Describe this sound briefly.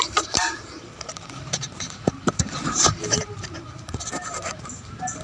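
Young goat licking and nosing the phone.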